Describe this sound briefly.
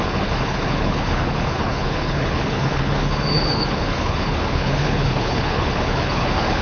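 Steady drone of an idling diesel fire engine, a constant low rumble under a broad noise.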